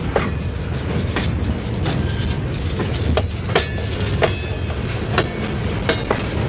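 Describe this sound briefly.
Freight cars rolling past at close range: a steady rumble of steel wheels on rail, broken by frequent sharp clicks and clanks as the wheels cross rail joints.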